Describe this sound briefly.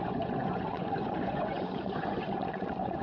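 Scuba diver's breathing heard underwater through a sealed GoPro dive housing.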